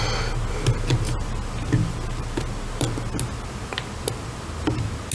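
Light, irregular clicks and ticks of small plastic and metal parts being handled as a replacement brush card with spring-loaded carbon brushes is worked into place over a cordless impact driver's motor commutator.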